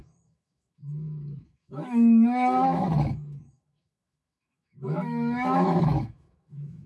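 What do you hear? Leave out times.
Male lion roaring to call a companion lion. There are four long roars.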